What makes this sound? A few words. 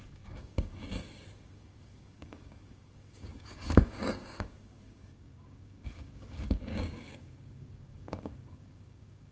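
cross-stitching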